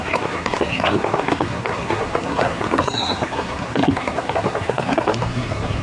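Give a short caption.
Ducklings dabbling and pecking at feed in a shallow plastic basin of water: many quick, irregular taps and small splashes, with a few short peeps.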